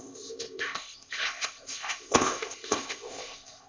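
Badminton rackets hitting the shuttlecock during a doubles rally, the loudest a sharp smack a little past the middle, with a few lighter clicks around it.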